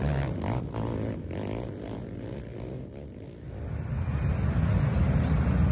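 Racing quad ATV engines running at high throttle, surging unevenly and easing off around two and a half seconds in. Then several quads' engines grow steadily louder as a pack approaches.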